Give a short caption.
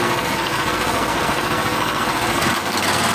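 Small gasoline engine of a portable band sawmill running steadily.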